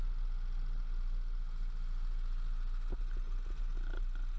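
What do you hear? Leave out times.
A rental kart's engine idling on the starting grid, picked up onboard as a steady low drone with heavy vibration.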